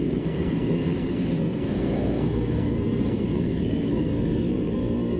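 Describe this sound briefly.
Several Simson single-cylinder two-stroke mopeds riding together, their engines rising and falling in pitch as they speed up and ease off.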